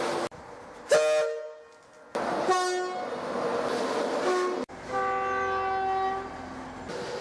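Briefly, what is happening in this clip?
A rapid run of British train horns from different trains, spliced one after another: short two-tone and single-tone blasts, each cut off abruptly and replaced by the next.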